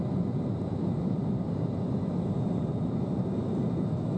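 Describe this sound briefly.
Steady cabin noise inside an Embraer E170 climbing out: a low, even rushing hum from its GE CF34-8E turbofan engines, with a few faint steady whining tones above it.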